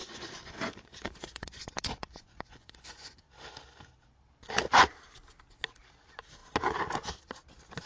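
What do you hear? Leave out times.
Irregular scraping, rustling and knocking of handling close to the microphone as a cardboard box of plastic CD cases is dug through and the camera is moved.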